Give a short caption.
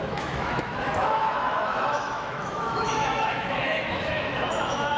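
A basketball bouncing on a hardwood court, with sharp thuds scattered through, under steady shouting and chatter from players and onlookers echoing in an indoor sports hall.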